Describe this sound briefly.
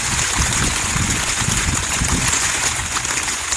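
Steady outdoor hiss, strongest in the high register, with a few soft low rumbles.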